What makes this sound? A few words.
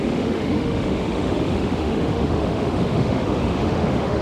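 stream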